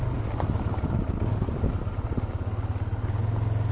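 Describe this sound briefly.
Motorcycle engine running steadily while riding along a rough dirt road, with a constant low hum mixed with wind and road rumble.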